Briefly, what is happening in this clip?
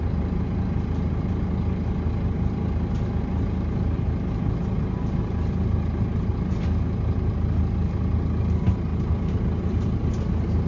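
Scania OmniCity double-decker bus's diesel engine running at a steady idle, heard from inside the passenger saloon.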